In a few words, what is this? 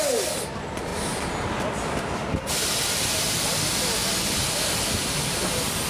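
bus air brakes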